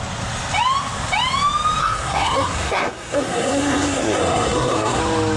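Golden retriever howling in imitation of a siren: three short rising howls, then one long, steady howl that falls away at its end. A single sharp click sounds about two and a half seconds in.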